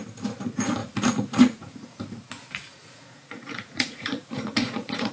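Small metal clicks and ticks from a steel rod being worked in the top fitting of a quick change tool post, an irregular run of light taps with a short pause about halfway through.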